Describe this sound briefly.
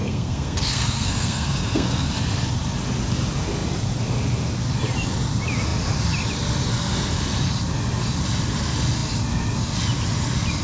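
Hand pump-up sprayer spraying onto an air conditioner's condenser coil through the side louvers.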